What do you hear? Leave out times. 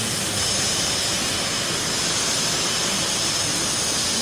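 Aircraft jet engine running steadily: a loud, even rush with a high whine on top.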